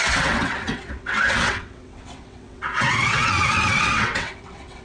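Toy remote-control monster truck's small electric motor and gears whining as it is driven in stop-start spurts: about a second and a half of whine, a short blip, a pause, another run of about a second and a half, and a new one starting near the end.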